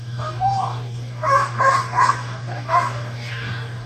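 A dog barking while it runs, with four short, sharp barks between about one and a half and three seconds in, over a steady low hum.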